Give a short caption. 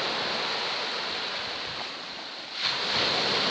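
Small sea waves breaking and washing up the shore at the water's edge: a steady hiss of surf that slowly dies away.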